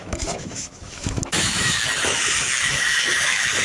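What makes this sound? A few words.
fishing reel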